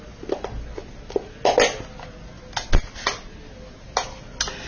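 Light taps and clicks of paper-craft supplies being handled on a tabletop, a few scattered knocks with one sharper click about three seconds in.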